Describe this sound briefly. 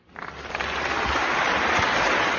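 Audience applauding.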